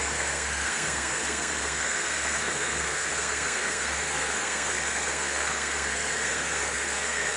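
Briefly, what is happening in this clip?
Electric drill boring through a masonry wall, running continuously at a steady, loud pitch with a constant high whine.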